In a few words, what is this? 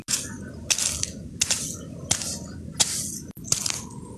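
hoe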